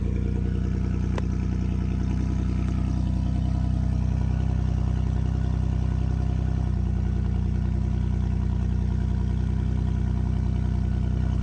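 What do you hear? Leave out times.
Ford F-150's 2.7 EcoBoost twin-turbo V6 running with its exhaust split open at the flange ahead of the resonator and muffler, a loud, steady unmuffled drone.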